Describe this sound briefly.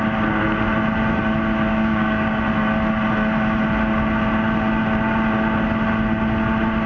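Mini jet boat's engine and jet drive running hard at a steady high speed, its pitch holding with small shifts.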